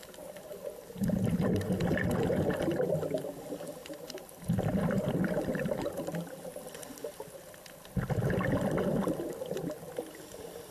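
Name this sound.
scuba bubbles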